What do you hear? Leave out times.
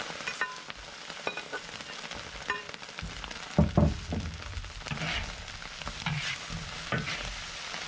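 Food sizzling and frying in a large steel wok-style pan.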